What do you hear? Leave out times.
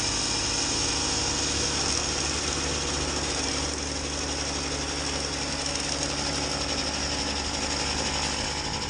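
Kubota B2601 compact tractor's three-cylinder diesel engine running steadily under load while driving its PTO snowblower, with a steady high whine over the engine.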